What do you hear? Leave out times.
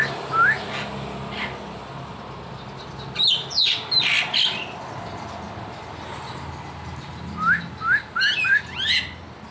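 Caged songbird calling with quick runs of short rising chirps and bursts of higher twittering; its keeper says its voice is still hoarse this morning.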